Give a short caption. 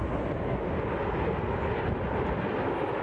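Jet engines of a low formation flypast, a large airliner escorted by military jets, making a steady, loud roar.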